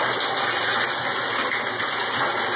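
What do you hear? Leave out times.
Water running steadily from a tap into a bathtub.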